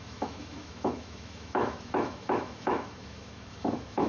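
Meat cleaver chopping down onto a wooden chopping board: about eight sharp knocks at an uneven pace, the four loudest in quick succession midway.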